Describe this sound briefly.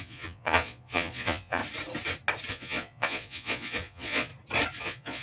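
Pestle (ulekan) grinding garlic into a paste on a cobek mortar.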